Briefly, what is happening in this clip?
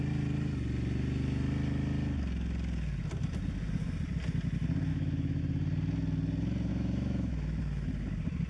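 Honda Transalp XL750's parallel-twin engine running under way on a trail ride.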